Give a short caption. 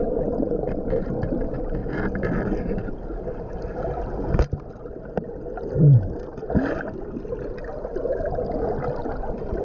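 Steady rush and gurgle of river water.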